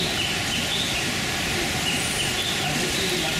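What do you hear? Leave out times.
Outdoor ambience with small birds chirping and twittering on and off, over a steady background hiss.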